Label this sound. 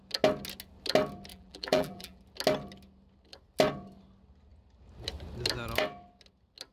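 bottle jack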